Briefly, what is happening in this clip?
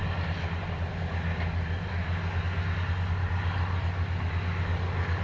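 Caterpillar 657G wheel tractor-scraper's diesel engines running hard under load as the bowl cuts and fills with topsoil, a steady low throbbing drone.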